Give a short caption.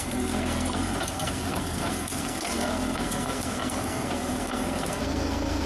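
Diesel engine of a crawler bulldozer working, its low hum rising and falling with load, with clanking and knocking from the tracks and blade as it pushes through brush.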